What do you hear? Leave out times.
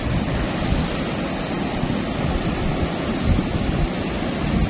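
Ocean surf breaking and washing in, a continuous rush, with wind buffeting the microphone.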